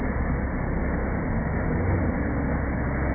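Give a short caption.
Paratrooper carnival ride running: a steady low mechanical rumble.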